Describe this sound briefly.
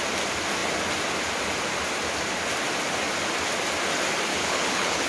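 Steady, even rushing noise with no pauses or changes, like running water or hiss.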